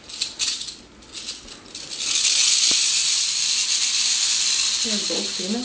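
Mexican west coast rattlesnake rattling its tail: a few short bursts, then a loud continuous buzz from about two seconds in, a defensive rattle while it is held and probed.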